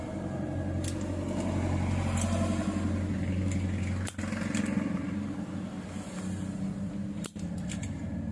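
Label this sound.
vehicle engine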